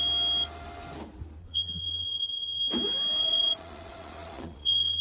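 Yanmar 3GM30F three-cylinder diesel turned over by its starter motor with the decompression levers open and the fuel shut off, so it spins freely with a steady whine. The whine stops about a second in, then starts again a little after the middle, rising in pitch as it spins up, and runs for nearly two seconds. The control panel's alarm buzzer sounds a steady high beep in three spells.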